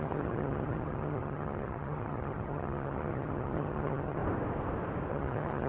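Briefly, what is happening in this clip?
Lava fountaining from a fissure-eruption vent at Fagradalsfjall.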